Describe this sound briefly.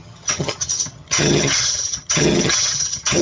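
Homelite Super XL-925 two-stroke chainsaw engine being pull-started.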